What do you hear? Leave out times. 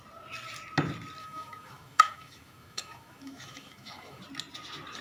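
Clicks, knocks and rattles of a spin mop's telescopic stainless-steel handle, plastic clip and plastic mop head being handled and fitted together. A few single sharp clicks.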